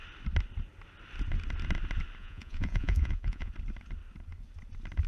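Wind buffeting the microphone of a camera riding on a downhill mountain bike, with the tyres rolling over dirt and frequent sharp clicks and rattles from the bike jolting over rough trail.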